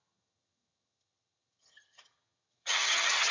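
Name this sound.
reciprocating saw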